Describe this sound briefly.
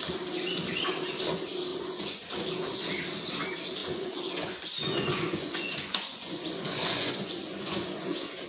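A cow being hand-milked into a steel pail.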